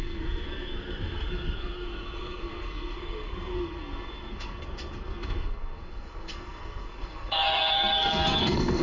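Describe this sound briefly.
Running noise of a Yurikamome rubber-tyred automated guideway train: a steady rumble with a low hum.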